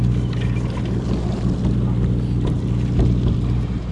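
Boat engine running steadily with an even low drone.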